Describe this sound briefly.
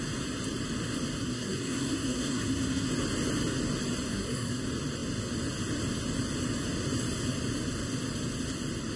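Severe thunderstorm wind blowing hard through trees, with heavy rain falling: a loud, steady rushing noise that does not let up.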